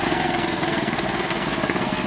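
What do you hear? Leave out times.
Honda GX390 13 hp single-cylinder engine on a rock crusher running steadily after a carbon cleaning and carburetor clean-out and adjustment.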